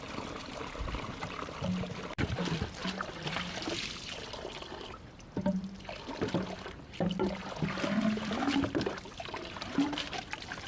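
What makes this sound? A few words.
water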